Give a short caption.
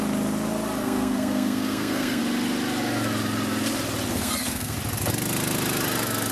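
An 800 cc ATV engine running under the rider, its revs rising and falling again and again with the throttle on a slow trail ride.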